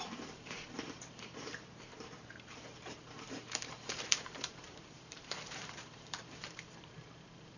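Rap Snacks Flames Hot Crunchables, crunchy corn puffs, being chewed: irregular crisp crunches and crackles, loudest and thickest around the middle, with some rustling of the snack bag.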